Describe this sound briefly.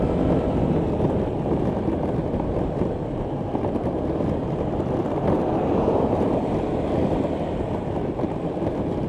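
Honda PCX 125 scooter's single-cylinder engine running on the move, with steady road and wind noise.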